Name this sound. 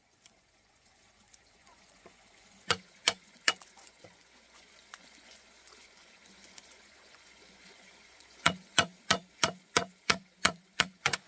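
hand tool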